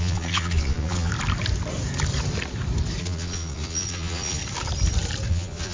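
Hands crumbling wet, gritty sand-cement chunks over a tub of water: a run of crunchy crackles and clicks as the chunks break up, with pieces sloshing and plopping into the water.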